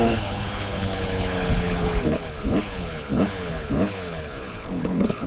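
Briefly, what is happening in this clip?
Dirt bike engines running hard, heard close from on the bike.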